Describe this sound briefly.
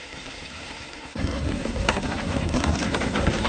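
Electric mountain bike riding a gravel forest road and through a wet stretch.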